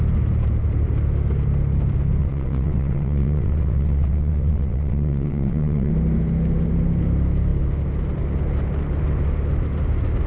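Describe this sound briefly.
Motorcycle engine running at cruising speed, its pitch rising and falling a little with the throttle, over a steady rush of wind and road noise.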